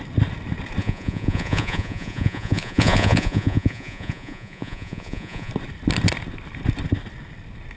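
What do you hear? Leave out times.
Mountain bike riding fast over a rough dirt singletrack, heard from a camera on the rider: a continuous rattle and clatter of the bike and tyres over bumps, with irregular sharp knocks and several louder clusters of jolts.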